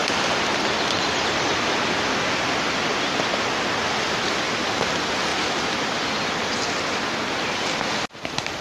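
Steady, even outdoor background hiss with a few faint clicks; it cuts out abruptly near the end and comes back quieter.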